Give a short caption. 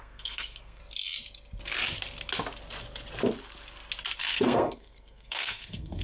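Clear plastic stretch wrap being torn and pulled off a stack of black walnut boards, in irregular crackling, crinkling rips. The wooden boards knock and slide as they are shifted.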